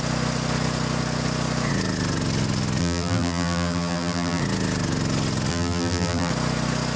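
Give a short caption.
Champion 7000/9000-watt dual-fuel portable generator running steadily on propane, its single-cylinder engine holding an even note.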